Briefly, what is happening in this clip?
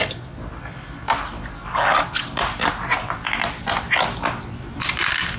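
Thin clear plastic tubs being handled, giving a string of sharp clicks, taps and crinkling.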